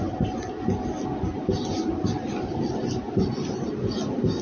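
Marker pen writing on a whiteboard: faint, irregular short strokes and taps of the tip against the board.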